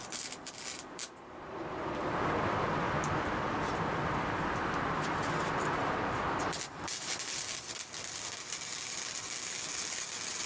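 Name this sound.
welder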